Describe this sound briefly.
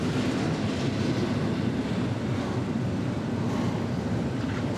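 Double-stack container freight train rolling past at a grade crossing: a steady rumble with clickety-clack of wheels over the rails.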